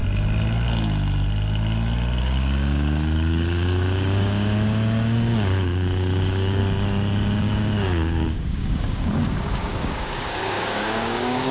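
The twin-turbo 3-litre V6 of a Stage 1-remapped Mercedes-AMG GLE43 pulling hard under full acceleration, its note climbing steadily and dropping sharply at each quick upshift of the 9-speed automatic, about six and eight and a half seconds in. After the second shift the engine note thins out under a rushing noise, then starts climbing again near the end.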